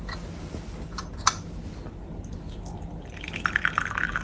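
Tea pouring from a stainless steel pot into a ceramic cup, a steady trickling splash that starts about three seconds in. Before it, a couple of faint clicks.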